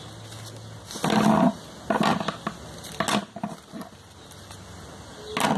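Handling noises on a tabletop: ribbon rustling and crinkling as it is sewn, in a few short, sharp bursts, the loudest about a second in. Near the end comes a clack as a pair of scissors is set down on the table.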